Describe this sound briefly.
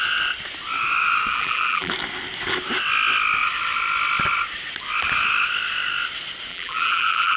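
Frogs calling.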